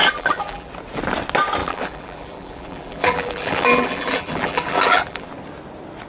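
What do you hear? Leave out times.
Rusty scrap iron pieces being dropped one at a time into a bag, clanking against the metal already inside.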